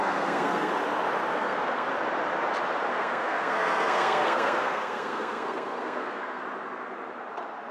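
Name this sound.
car engine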